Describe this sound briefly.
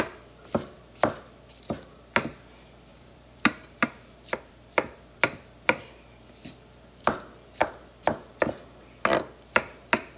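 Kitchen knife chopping mushrooms on a wooden cutting board.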